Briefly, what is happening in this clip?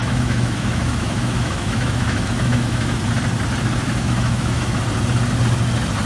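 Combine harvester running steadily while harvesting standing grain: a loud, even engine drone with a strong low hum.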